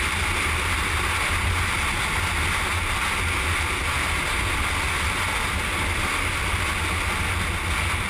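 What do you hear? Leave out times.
Street luge running fast downhill on asphalt.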